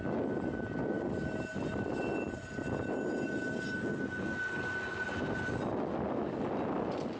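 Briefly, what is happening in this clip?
Blackpool Balloon double-deck tram running past on a curve: a continuous rumble of wheels on rail.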